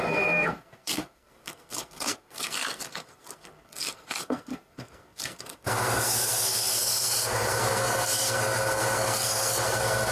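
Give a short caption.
Small bench belt sander running steadily, with a hiss that swells and drops as a plywood piece is pressed against the belt.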